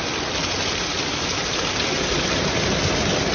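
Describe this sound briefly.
Small rain-fed stream cascading and splashing down over rocks, a steady rushing of water.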